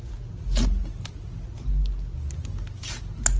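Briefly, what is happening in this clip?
Butter slime being kneaded, folded and stretched by hand: a steady run of sharp little clicks and crackles.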